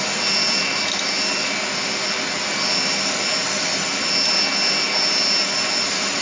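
Electric shop fan with a broken blade running steadily: a constant whooshing rush with a steady high whine over it.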